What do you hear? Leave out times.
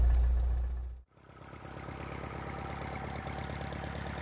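Cessna 150's four-cylinder Continental engine being started cold after a preheat. A few faint clicks come first.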